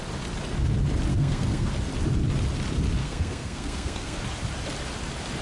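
Thunderstorm: low rolling thunder over steady rain. The rumble swells between about one and three seconds in, then eases back.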